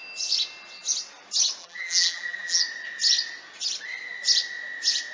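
House sparrows chirping at the nest while a chick is fed: short, high chirps repeated about twice a second. A steady high tone is held for nearly two seconds, twice, in the second half.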